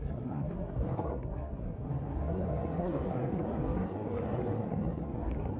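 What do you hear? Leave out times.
Folkrace (jokamiesluokka) car's engine run hard at racing speed, heard from a camera mounted on the outside of the car, with wind on the microphone.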